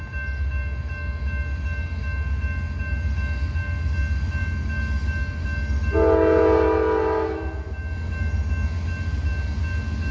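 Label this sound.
train horn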